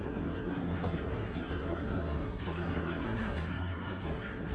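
Ghost train car running along its track: a steady low rumble of wheels on rail, with a few faint clicks.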